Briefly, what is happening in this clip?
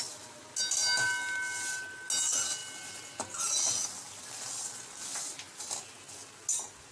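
A perforated steel spatula stirring fox nuts (makhana) in a steel pan, scraping and clinking against the metal.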